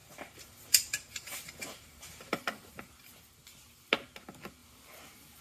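Scattered sharp metallic clicks and clinks of hand tools and small steel parts against a Turbo 350 transmission case as a servo is worked loose, several light knocks spread irregularly.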